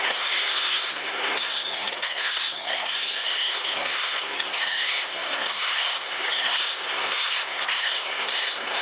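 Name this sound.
angle grinder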